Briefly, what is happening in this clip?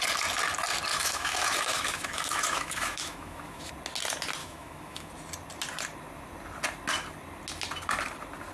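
Paper packaging handled close up: a cigarette-style cardboard tea box and a paper stick packet of powdered green tea.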